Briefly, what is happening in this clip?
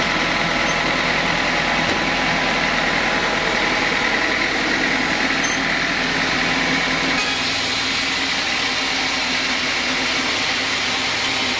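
Band sawmill running steadily: a continuous machine drone with a steady whine.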